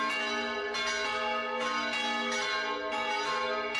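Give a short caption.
Full peal of three swinging church bells, cast by the Fischer brothers of Trnava and tuned G♯, C and F♯, ringing together. Their clapper strikes overlap in a continuous loud stream of ringing tones, heard close up inside the belfry.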